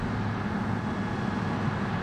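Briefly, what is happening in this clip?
Heavy diesel earthmoving machinery running steadily.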